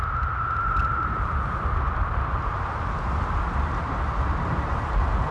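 A loud, steady rumbling noise effect that opens the track. A heavy low rumble sits under a hissing band, sounding like a vehicle or aircraft, with no instruments or voice yet.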